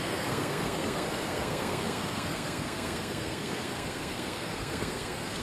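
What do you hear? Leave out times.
Fast snowmelt streams rushing where two of them converge: a steady, even rush of water.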